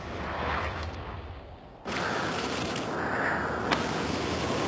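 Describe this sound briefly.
Rushing noise of wind and water spray from skis skimming fast across water.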